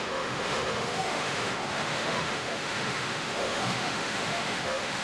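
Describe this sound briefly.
Several V8 demolition-derby cars' engines revving hard, pitch rising and falling over and over as the cars ram and push against each other, with occasional knocks of metal hitting metal.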